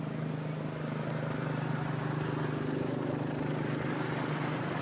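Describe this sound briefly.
Motor traffic passing by. A steady low engine hum is joined by a run of vehicles that each swell up and fade away, about four or five passes.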